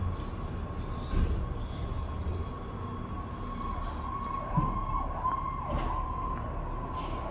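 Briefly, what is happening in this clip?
Downtown street traffic: a low rumble with a steady high-pitched tone running throughout.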